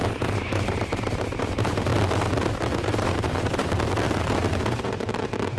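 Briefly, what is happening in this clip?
Fireworks display: a dense, continuous barrage of bursting aerial shells, rapid bangs and crackling one after another.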